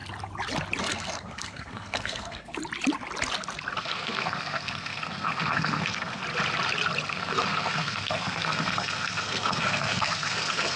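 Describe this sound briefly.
Water trickling and lapping against the plastic hull of a kayak moving across a lake, with small irregular splashes from paddling.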